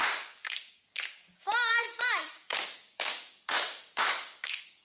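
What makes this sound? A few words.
clapping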